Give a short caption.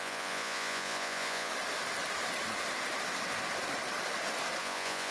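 Sea waves breaking and washing up a sandy beach.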